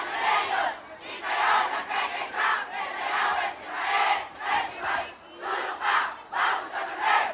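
Many voices shouting together in unison: a chant of short, loud group shouts, about two a second, with brief gaps between them.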